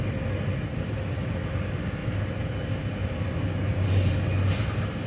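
Steady low machine hum with a faint rumble underneath, a workshop background drone.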